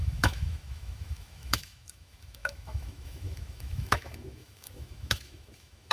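Chopping strokes of a blade tool into a wooden plank: about six sharp, separate strikes, roughly one a second.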